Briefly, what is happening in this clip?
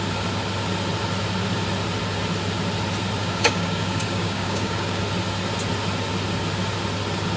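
Steady low mechanical hum.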